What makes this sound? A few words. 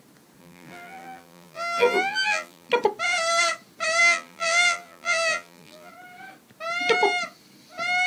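goshawk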